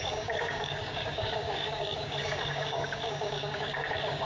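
Dusk wetland chorus of many frogs calling together, with a high pulsing call repeating evenly about four to five times a second over dense lower croaking and chatter. Faint light rain hisses underneath.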